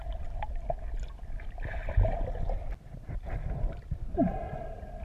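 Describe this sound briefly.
Water heard from under the surface as a dog swims and dives: muffled gurgling and churning, with a few sharp knocks or splashes.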